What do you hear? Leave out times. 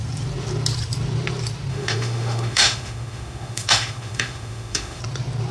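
Metal spoons and forks scraping and clinking against a plate of fried instant noodles.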